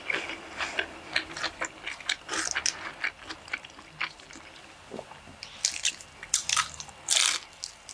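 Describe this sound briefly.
Close-miked eating sounds: wet chewing, lip smacks and mouth clicks from mouthfuls of takeout Chinese food.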